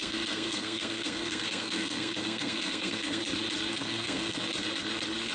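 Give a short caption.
A home-built impulse drive running steadily: a motor whirs as it drives a ball bearing around a curved plastic track, giving a rapid, even clicking rattle.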